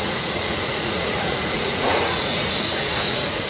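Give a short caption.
Metal hand tools scraping and knocking on a stainless-steel refrigerator tank over a steady background hiss.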